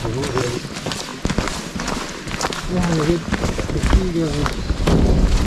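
Footsteps on a dirt and leaf-litter forest trail as several people walk, with voices talking indistinctly in the background and a low bump about two-thirds of the way through.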